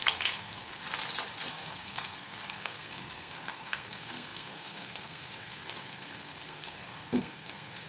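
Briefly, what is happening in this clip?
Batter-coated sweet potato sticks deep-frying in hot oil in a wok.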